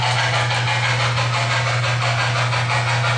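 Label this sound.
model train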